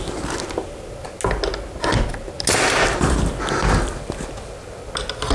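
Pneumatic nail gun firing nails into walnut door trim: several sharp shots about a second apart, the loudest near the middle, with a few more in quick succession near the end.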